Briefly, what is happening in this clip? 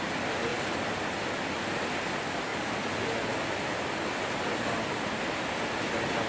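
Heavy rain pouring steadily onto corrugated metal roofs, a dense, even hiss that holds without a break.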